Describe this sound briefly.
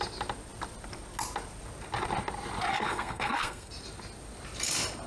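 Rustling and scraping of rope-access gear, harness and clothing handled close to the microphone, in short separate bursts with a few sharp clicks of metal hardware.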